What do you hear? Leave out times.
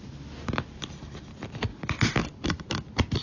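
Clear plastic Blu-ray case and disc being handled: a run of sharp plastic clicks and short scrapes as a hand works the disc on its centre hub.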